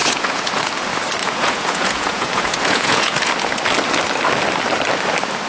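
Packaging crinkling and rustling in the hands, many small irregular crackles, over the steady rush of a stream.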